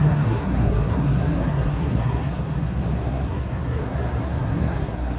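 Steady low rumble of a motor vehicle engine running, with no clear events.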